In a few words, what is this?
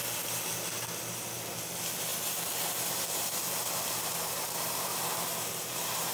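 sizzling food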